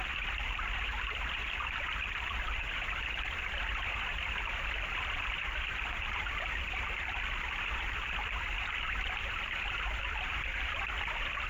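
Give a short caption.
River water flowing steadily.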